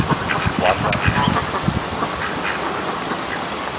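A small flock of domestic ducks quacking in short, scattered calls while a herding dog holds them, with a single sharp tick about half a second in.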